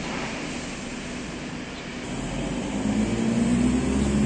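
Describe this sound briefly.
An engine rumbles over steady background noise.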